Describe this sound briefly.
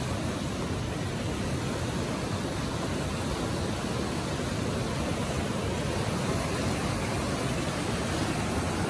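Whitewater rapids of the Merced River rushing steadily, a dense even noise with no breaks.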